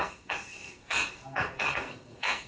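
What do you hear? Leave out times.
Chalk writing on a chalkboard: about seven short, sharp chalk strokes and taps at irregular intervals, each a quick tick that fades at once.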